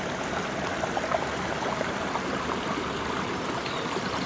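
Shallow creek running steadily over rocks and logs.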